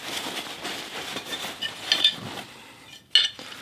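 Paper towel rustling as it is unwrapped from a machined aluminium pinning tray, then light metallic clinks from the tray about two seconds in and one sharp clink a little past three seconds as it is handled.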